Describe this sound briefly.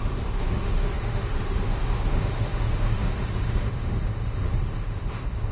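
Mazda Miata race car's four-cylinder engine running hard at high revs, heard from inside the car.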